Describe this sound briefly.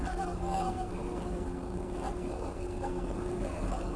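JR West 103 series electric train running along the line, heard from the cab: a steady motor hum holding two even tones over a constant low rumble of the running gear.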